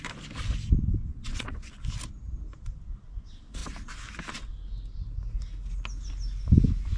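Paper rustling as a printed instruction booklet is handled and its pages are turned, in several short bursts, with a short low sound near the end.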